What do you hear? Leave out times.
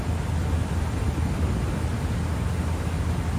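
Passenger ferry's engine running steadily under way, a low drone over the rush of water and wind.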